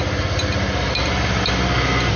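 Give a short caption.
A glass bottle being handled while glue is dabbed on and jute twine is pressed around its neck: a handful of light, sharp clinks and ticks against the glass, spread through, over a faint steady hum.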